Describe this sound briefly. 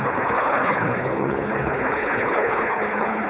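Jeep Wrangler engine revving up and down as it churns through a deep, water-filled mud trench, with water and mud splashing loudly.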